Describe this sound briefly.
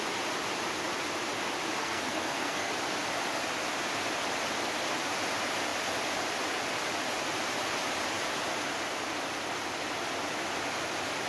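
Heavy monsoon downpour: a steady, dense hiss of rain falling on a muddy yard and corrugated tin roofs.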